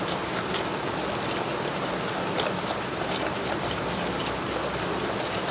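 Wire balloon whisk beating creamed butter and powdered sugar by hand in a glass bowl: a steady swishing with quick light clicks of the wires against the glass. The clicking stops just before the end.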